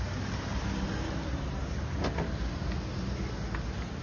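Road traffic noise in a highway jam: a steady rumble of idling and slow-moving car engines, with two short clicks about halfway through.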